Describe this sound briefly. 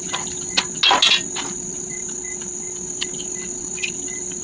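Handling noise from assembling a floor mirror's tubular stand frame.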